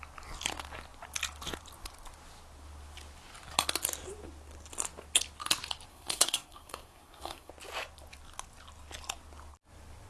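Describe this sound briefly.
A person chewing and biting raw blue swimmer crab meat close to a clip-on microphone: many short, sharp wet clicks and crunches, over a steady low hum.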